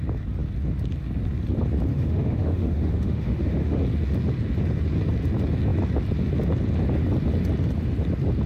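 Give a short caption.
Wind buffeting the microphone on a bicycle moving at about 15 mph.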